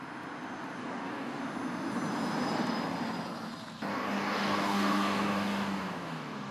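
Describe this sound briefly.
2016 Toyota Prius V hybrid driving past on asphalt, mostly tyre and road noise with a faint drivetrain hum. The sound swells as the car approaches.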